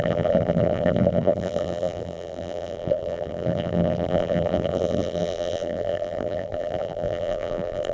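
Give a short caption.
Scuba diver breathing through a regulator underwater.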